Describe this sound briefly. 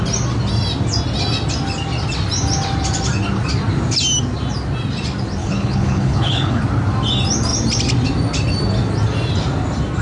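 Red siskins chirping in a cage, a run of many short, quick high calls over a steady low hum.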